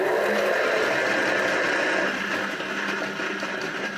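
Electric spin dryer for greens running at speed with a load of wet spinach spinning in its basket, a steady motor whir. It dips a little in level about halfway through.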